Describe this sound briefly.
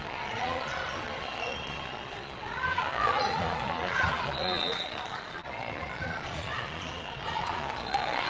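Volleyball rally on a hardwood gym court: the ball struck by hand several times, sneakers squeaking in short high bursts, and players and spectators calling and shouting in the echoing hall.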